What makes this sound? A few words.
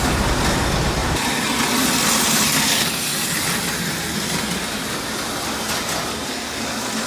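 slot car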